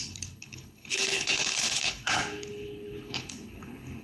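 Rustling and clicking from a string of decoration lights, twisted wire and plastic bulbs, being handled and moved about. A burst of rustling comes about half a second in, then a single sharp click.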